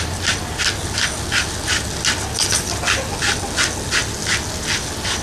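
Hand-twisted pepper mill grinding peppercorns: a faint, regular crunching click about three times a second as the top is turned back and forth.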